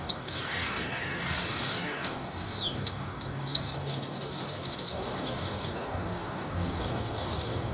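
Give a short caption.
Many wooden bird whistles chirping and warbling together in a dense imitation of a dawn chorus.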